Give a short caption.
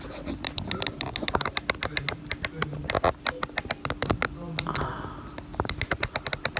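Foster Victoria vintage circular sock machine turned by its crank.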